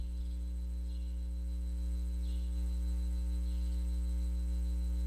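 Steady electrical mains hum with a stack of higher overtones, unbroken throughout.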